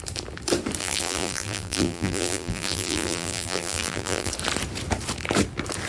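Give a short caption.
Hands squeezing, kneading and stretching glossy slime: sticky crackling and popping clicks as the slime pulls and folds, in spells of dense clicking with a couple of quieter lulls.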